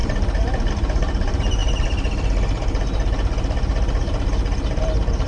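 Tractor's diesel engine running at a steady idle, a low continuous rumble. A brief high chirping trill comes in about two seconds in.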